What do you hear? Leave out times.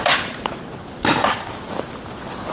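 Paintball markers firing single sharp shots.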